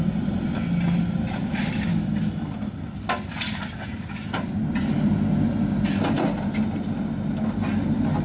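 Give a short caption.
Hidromek HMK backhoe loader's diesel engine running under load as the backhoe digs a trench in stony ground.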